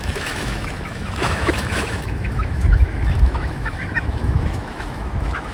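Mallard ducks quacking in short, scattered calls while they feed close by.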